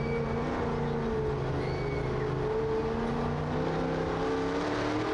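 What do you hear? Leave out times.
Pulling truck's engine running hard under load as it drags the weight sled.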